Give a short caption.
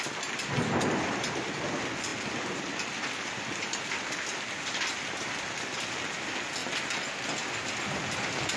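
Hail and heavy rain pelting down on pavement and a flooded street: a dense steady hiss of rain studded with many sharp ticks of hailstones striking hard surfaces.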